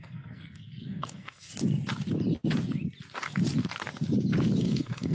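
Footsteps and rustling of someone walking along a trail through grass and brush, with sharp snaps and clicks. It is quiet at first and gets louder about one and a half seconds in, with thuds roughly every half second.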